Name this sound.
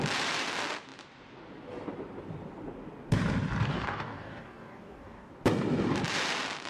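fireworks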